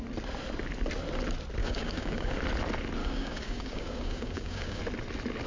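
Mountain bike tyres rolling over dry fallen leaves on a dirt trail, a continuous crackling rustle with a low rumble beneath, and a sharp knock about one and a half seconds in as the bike clatters over a bump.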